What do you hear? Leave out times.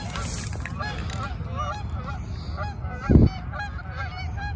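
A large flock of geese honking continuously, many calls overlapping into a chorus.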